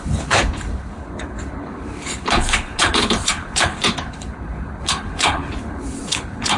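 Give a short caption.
Irregular metallic clinks and knocks of steel pieces being handled and set down on a shop hydraulic press.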